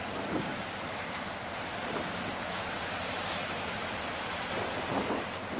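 Wind buffeting the microphone over choppy sea washing against rocks, a steady rush with a louder surge near the end.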